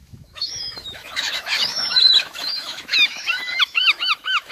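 Gulls and other waterbirds calling as they crowd around for food: a jumble of cries starts about half a second in, then one bird gives a quick run of repeated call notes, about three a second, through the last few seconds.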